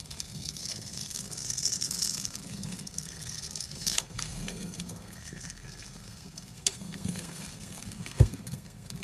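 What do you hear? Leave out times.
A small blade cutting into a bar of dry soap scored in a fine grid, shaving off tiny cubes with a crisp, crackly scraping.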